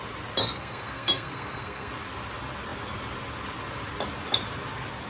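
Four light metallic clinks as rough-cast piston blanks are handled on a lathe bed: two near the start and two close together near the end, over a steady low background hum.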